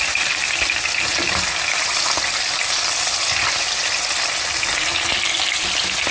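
Chicken patties frying in hot olive oil and butter in a skillet: a steady sizzle with fine crackling of the fat.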